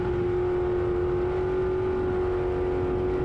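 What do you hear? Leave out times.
Race jet boat's engine running loud and steady at speed, heard from on board.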